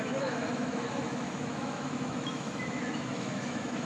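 A steady, fairly loud mechanical din in a large factory hall, with indistinct voices talking over it.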